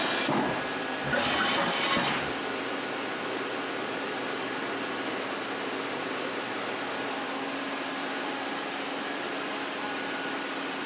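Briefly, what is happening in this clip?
Matsuura RA1 CNC vertical machining center running.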